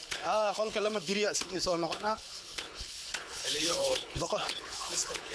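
Repeated sharp blows struck into a pile of dry straw, irregular, about two a second, with a man's voice between them.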